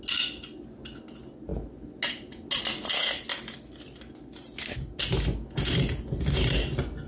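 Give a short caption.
Irregular clinks and knocks of small metal engine parts being handled and set down on a wooden board while a bolt is screwed into a small engine's aluminium cylinder.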